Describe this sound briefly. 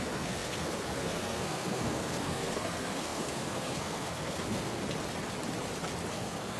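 Heavy rain falling steadily on a wet road and leafy vegetation: an even hiss of rain with a few sharper drop ticks now and then.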